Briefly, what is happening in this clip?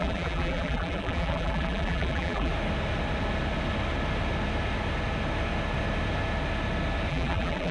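Helicopter in steady flight: constant loud engine and rotor drone with a deep rumble and a few steady whining tones above it.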